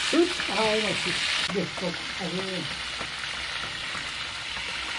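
Food frying in hot oil, a dense sizzling hiss that drops off abruptly a little under two seconds in, with a person's voice talking over it during the first three seconds.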